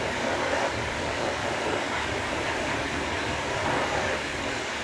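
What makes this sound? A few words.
pressure washer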